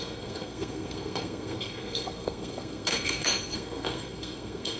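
Small hard clicks and clinks of a lightsaber hilt's parts being handled and fitted over the blade, with a short run of sharper knocks about three seconds in and another near the end.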